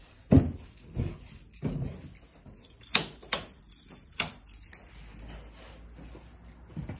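Footsteps thudding up the last carpeted stairs and across a landing, with three sharp knocks or clicks in a quick run about halfway through and one more thud near the end.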